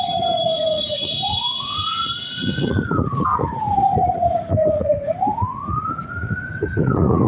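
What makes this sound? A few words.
siren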